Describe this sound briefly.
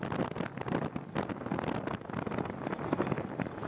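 Wind buffeting the microphone of a camera on a moving bicycle in gusty wind, a steady rushing noise thick with fine crackles.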